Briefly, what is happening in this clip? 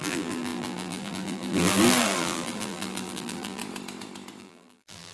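An axe strikes into a wooden stump with one sharp blow.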